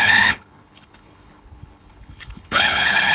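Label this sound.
blender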